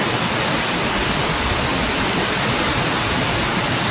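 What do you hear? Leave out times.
Steady, even hiss with no distinct events, like rushing water or heavy recording noise.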